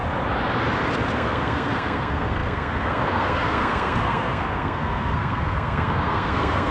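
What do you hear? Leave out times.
Outdoor street ambience of road traffic, with a low rumble of wind on the microphone.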